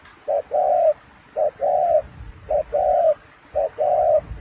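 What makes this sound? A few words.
dove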